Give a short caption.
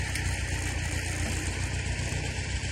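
Small farm tractor's engine running steadily at low speed while towing another tractor on a strap.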